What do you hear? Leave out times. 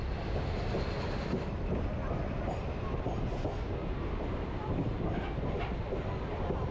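MEMU electric multiple-unit train running at speed, heard from an open window or door: a loud, steady rumble of wheels and carriage.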